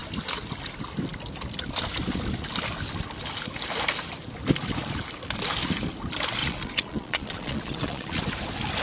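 Sargos (white seabream) thrashing at the surface of shallow water at the shoreline: irregular splashes and slaps, one sharper than the rest about four and a half seconds in, over lapping water and some wind on the microphone.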